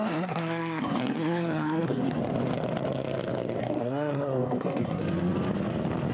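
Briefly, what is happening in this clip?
Rallycross cars racing at full throttle: the engine note climbs hard and drops back again and again as the cars change gear and brake into corners, with tyre and gravel noise as they slide through the turns.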